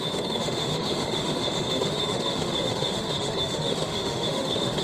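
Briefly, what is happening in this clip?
Leonardo AW159 Wildcat HMA.2 helicopters flying by: rotor chop with a rapidly pulsing turbine whine.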